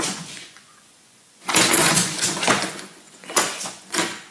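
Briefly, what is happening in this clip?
A small dog pouncing on and batting a toilet-paper roll on a hard floor: a string of short scuffles and knocks.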